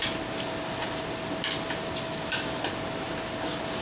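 A few faint, scattered clicks and taps, about four, from fingers working at the lid of a small hinged metal survival-candle tin to pry it open.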